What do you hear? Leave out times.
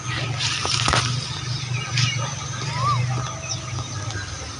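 Outdoor ambience: a few short bird chirps over a low, uneven rumble.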